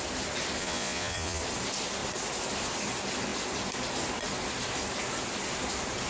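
A cutter blade scraping the circuit board of an LED bulb clean, heard as three sharp ticks, one about a second in and two close together around three and a half seconds in, over a low steady hiss.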